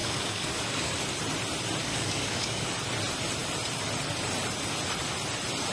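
A steady, even rushing hiss with no pitch or rhythm.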